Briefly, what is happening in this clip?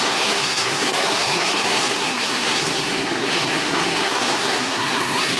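Steady rushing outdoor noise with faint rustles through it.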